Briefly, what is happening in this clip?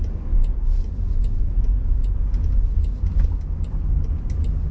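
Cabin noise of a Waymo Jaguar I-Pace electric robotaxi driving.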